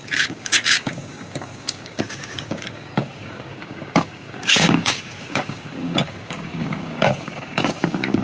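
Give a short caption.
Metal Beyblade spinning tops spinning on a plastic-covered tray, with scattered sharp clicks and clacks as they knock into each other.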